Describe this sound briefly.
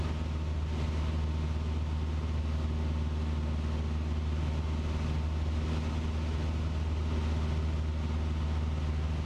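Cessna 150's four-cylinder Continental O-200 engine and propeller droning steadily in flight, heard inside the cabin: a constant deep hum with no change in power.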